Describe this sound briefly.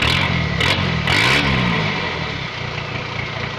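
Isuzu TFR pickup's exhaust, its pipe ending just ahead of the rear axle.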